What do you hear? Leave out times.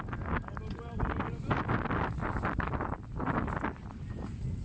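Wind buffeting the microphone over the rush of choppy sea water, heard from a small boat under way.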